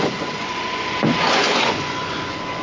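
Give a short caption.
Cardboard boxes packed with canvas paintings being shoved and lifted around inside a metal dumpster: irregular scraping and rustling, with sharp knocks against the dumpster now and then.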